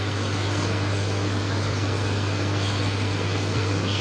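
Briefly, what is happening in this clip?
A steady low hum, unchanging throughout.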